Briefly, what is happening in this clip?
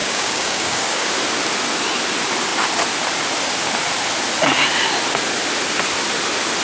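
Small mountain waterfall and stream rushing.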